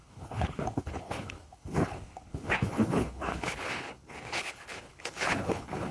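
Footsteps: faint, irregular steps and scuffs, a few a second.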